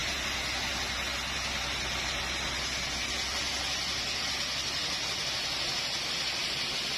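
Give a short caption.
Band sawmill running steadily while a large trembesi (rain tree) log on the carriage is sawn, giving a continuous loud hiss of blade and machinery.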